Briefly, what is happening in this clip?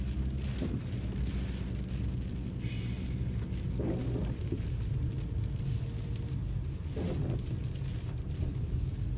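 Inside a moving car in heavy rain: a steady low rumble of tyres on the wet road.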